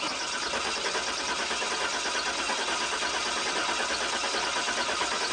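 Starter cranking a 2005 Chevrolet Express van's 6.0-litre V8 with a steady, even rhythm, the engine not catching: the van's crank/no-start fault.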